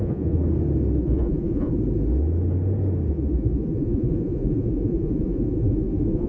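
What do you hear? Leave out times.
A 4x4's engine running as it drives over desert sand, with a low rumbling noise of wind and tyres.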